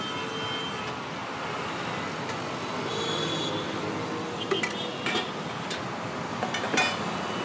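Steady road traffic noise, with a few sharp metallic clinks in the second half from a steel ladle and steel vessel lid at a food stall.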